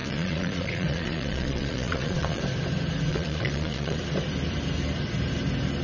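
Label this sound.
tap water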